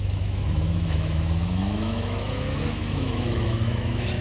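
Jeep Cherokee XJ's engine revving as it accelerates off toward a steep dirt hill-climb. Its pitch climbs, drops briefly about three seconds in, then climbs again.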